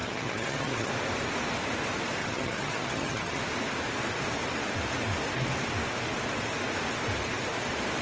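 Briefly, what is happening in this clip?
Heavy rain falling steadily on forest foliage, an even hiss.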